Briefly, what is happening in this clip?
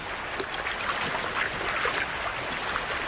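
Shallow river water running steadily, with scattered small splashes through it.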